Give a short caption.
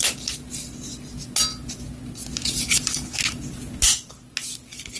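Hands fitting the back cover onto an Apple TV remote control: scattered small plastic clicks and taps as the parts are pressed together.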